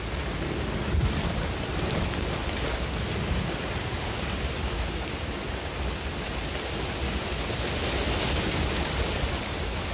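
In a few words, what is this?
rain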